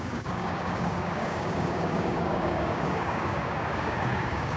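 Steady outdoor rushing noise with a low rumble, and a brief dropout about half a second in.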